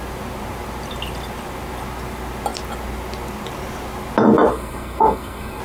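A glass whisky bottle set down on a tabletop: a short clattering knock a little past halfway, then a lighter knock about a second later.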